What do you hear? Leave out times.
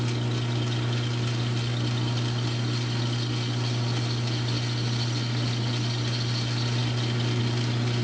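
South Bend lathe running steadily at slow spindle speed with a steady hum while a grooving tool is fed into the spinning workpiece.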